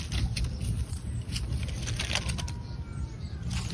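Dry fallen leaves crackling and rustling as a hand moves through them, a run of small irregular clicks.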